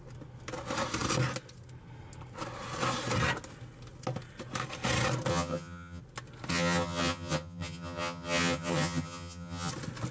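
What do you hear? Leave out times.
A cardboard shipping box being opened by hand: packing tape scraped and torn and the flaps pulled open in irregular bursts.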